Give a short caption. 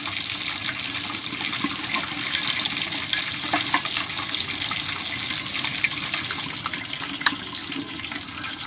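Water splashing and sloshing in a stainless steel bowl as vegetables are washed by hand, with many small sharp splashes and drips over a steady watery hiss.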